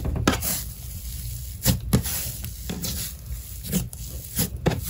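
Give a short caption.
Elmer's Strawberry Cloud slime being stretched, pulled apart and kneaded by hand. It gives faint, irregular crackles and squishes as the fluffy, wet slime tears and is pressed against the table.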